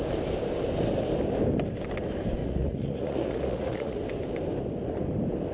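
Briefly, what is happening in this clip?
Wind buffeting an action camera's microphone during a fast downhill run on a ski slope, a loud, steady low rumble.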